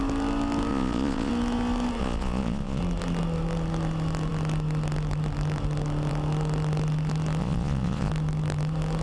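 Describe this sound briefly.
Honda K20 inline-four engine in a Toyota MR2 Spyder race car, heard from inside the cabin at track pace.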